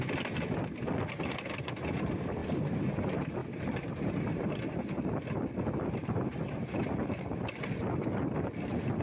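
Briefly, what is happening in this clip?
Wind buffeting the microphone over a motorcycle running at riding speed on a dirt track, a steady loud rush.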